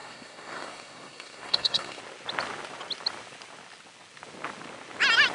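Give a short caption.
Alaskan husky sled dogs whining and yipping.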